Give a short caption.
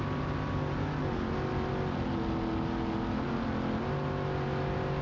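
Supercharged, fuel-injected 427 Chevy big-block V8 in a Rayson Craft V-drive race boat, running hard at racing speed and heard up close from inside the cockpit, with rushing wind and spray. The engine note holds steady.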